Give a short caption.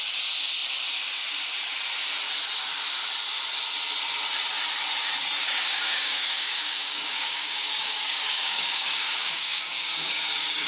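Steam tank locomotive Spitfire hissing loudly and steadily as steam blows from its open cylinder drain cocks.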